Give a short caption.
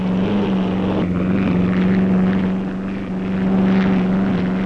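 Steady engine drone held at one low pitch.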